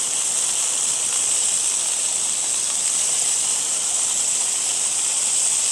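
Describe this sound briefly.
Pork belly sizzling on a hot cast iron griddle: a steady, high hiss.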